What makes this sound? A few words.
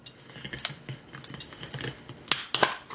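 plastic wrapper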